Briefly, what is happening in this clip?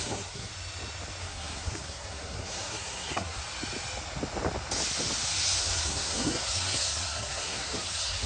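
Heavy freight train of loaded steel-coil cars rolling past on an upgrade: a steady low diesel locomotive drone, with a rapid run of knocks and clacks from the car wheels on the rail and a hiss that swells and fades.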